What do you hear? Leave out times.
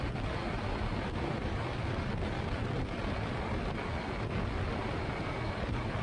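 Steady in-flight noise of a motorized hang-glider trike: wind rushing over the microphone, with the engine and pusher propeller running steadily underneath.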